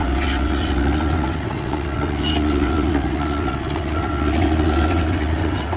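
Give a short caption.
Cat D7R crawler bulldozer's diesel engine running steadily under load, with track clatter and knocking of rocks.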